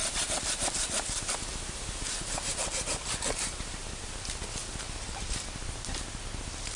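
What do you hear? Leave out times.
Hand saw cutting through wood in quick back-and-forth strokes, in several runs with short pauses between them.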